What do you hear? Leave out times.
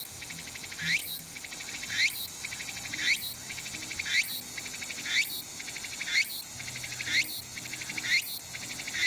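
Tsukutsuku-boshi cicada (Meimuna opalifera) male singing loudly.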